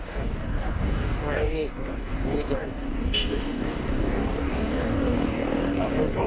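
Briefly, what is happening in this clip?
City street traffic: vehicle engines running close by.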